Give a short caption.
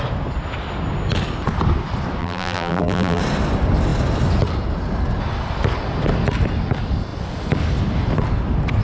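Nike True Grip basketball bouncing on the court, an irregular string of thuds from dribbles and landings, over a steady low rumble.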